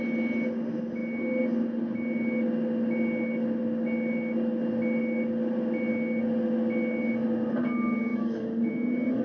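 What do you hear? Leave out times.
Volvo EC290 hydraulic excavator working the bucket, heard from the operator's seat: a steady drone of engine and hydraulic pump, with a warning alarm beeping at a regular pace throughout.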